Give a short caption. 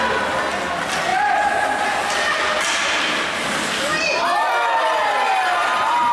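Ice hockey game sounds in a rink: voices calling out over the play, with scattered knocks and clacks of sticks and puck.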